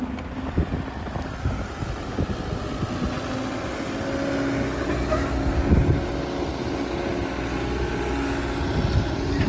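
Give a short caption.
Hitachi tracked hydraulic excavator's diesel engine running steadily under load while digging dry soil, with several sharp knocks and clanks from the bucket and boom.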